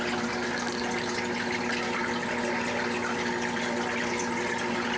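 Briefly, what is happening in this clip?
Aquarium filter running: a steady trickle and splash of falling water, with a low steady hum from its motor underneath.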